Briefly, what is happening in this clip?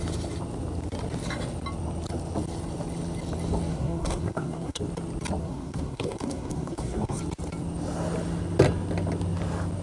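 Cookware handled on a small boat: light clinks and knocks of a frying pan, spatula and pot around a portable butane gas stove, over a steady low hum.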